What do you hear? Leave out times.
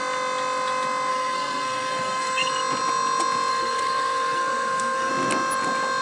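Small motor on a bale wagon whining steadily as it powers the loading arms that lift a round bale, with several tones at once.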